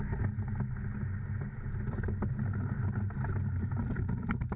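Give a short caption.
DN iceboat sailing over the ice: the steel runners and hull make a steady, heavy low rumble, scattered with sharp clicks and a few short hisses.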